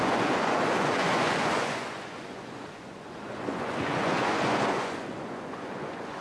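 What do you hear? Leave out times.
Ocean surf: waves breaking and washing in.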